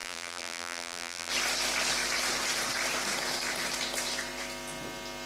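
Audience applauding, dying away over about five seconds, with a steady electrical hum under it that remains once the clapping stops.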